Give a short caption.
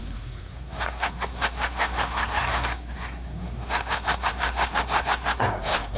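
Breaded pasta deep-frying in hot oil, a steady sizzle, broken by clinks and scrapes of a wire spider strainer stirring the pieces and lifting them out of the pan.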